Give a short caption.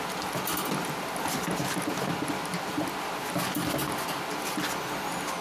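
Four-week-old Havanese puppies play-wrestling: scattered scuffles and taps of paws and bodies on the bedding, mixed with small puppy noises.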